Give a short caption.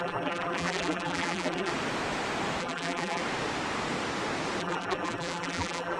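A large river's water rushing steadily below: an even, unbroken wash of flowing water.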